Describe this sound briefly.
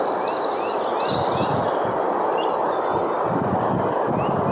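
Small songbirds chirping and trilling over a steady background hiss and rumble.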